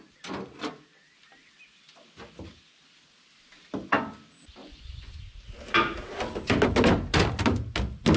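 Knocks and thunks of things being handled: a few sharp ones at first, a quiet gap, then a quick run of clunks in the second half over a low rumble.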